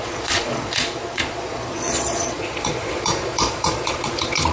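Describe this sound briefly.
Eggs being beaten in a glass measuring jug.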